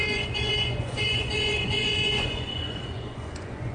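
Felt-tip marker squeaking against a whiteboard as a word is written, a run of short squeals over the first two and a half seconds.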